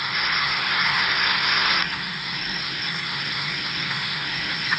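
Police radio static hiss from a scanner stream played through a phone's speaker, heard between transmissions; the hiss steps down to a lower level about two seconds in, over a faint steady hum.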